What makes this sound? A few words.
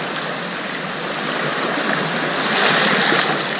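sea waves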